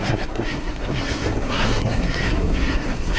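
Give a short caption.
Mountain bike riding fast down a dirt trail: a steady rush of wind on the microphone over tyre noise, with frequent short clatters and knocks from the bike over the ground.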